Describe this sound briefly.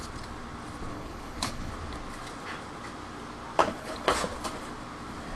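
Trading cards being handled: faint sliding and rustling of cards through the hands.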